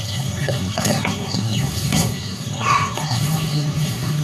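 Lemongrass stalks being pounded: a few sharp, irregular knocks, the loudest about two seconds in. A bird's high, falling chirps repeat several times a second in the background.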